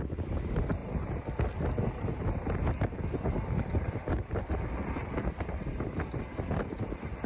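Twin-turbine Eurocopter EC135 rescue helicopter running at full rotor speed on a helipad, powering up for takeoff: a steady, loud rotor and turbine noise, heavily mixed with wind buffeting on the microphone.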